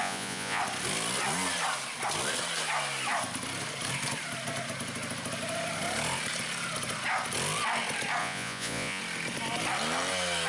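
Trials motorcycle engine blipped and revved in short bursts as the bike is ridden slowly through a rocky stream, with water splashing. Near the end it revs sharply up and back down as it climbs out.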